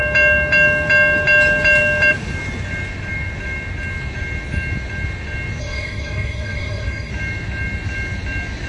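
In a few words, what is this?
crossing bell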